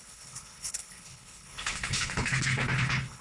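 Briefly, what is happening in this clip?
Wet whippet shaking itself off in the bathtub.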